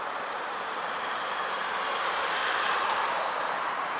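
Tyres rolling on asphalt: a steady hiss of road noise that swells to a peak about three seconds in and eases off near the end.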